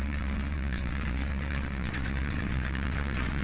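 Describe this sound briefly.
Heavy machinery's diesel engine running steadily, a deep even rumble, with faint scattered clanks.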